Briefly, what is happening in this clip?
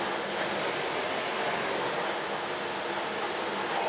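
Hoover Eco G bagged cylinder vacuum cleaner running steadily while its basic floor nozzle is pushed back and forth over carpet.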